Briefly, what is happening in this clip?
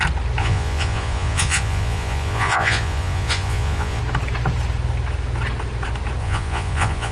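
Screwdriver and small screws clicking against the metal frame of an Ocean City 609 Big Game reel as screws are fetched and driven into the harness-lug holes.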